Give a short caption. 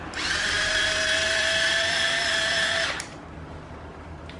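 Small cordless electric screwdriver backing out Phillips screws from a fan's plastic motor housing.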